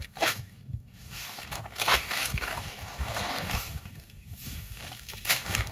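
Water sloshing and splashing as a cast net is hauled out of shallow water and swished back through it, water streaming off the mesh. Sharper splashes come about half a second in, halfway through and near the end.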